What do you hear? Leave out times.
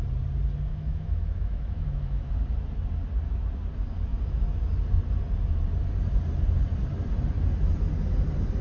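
Car driving in traffic, heard from inside the cabin: a steady low rumble of engine and tyre noise.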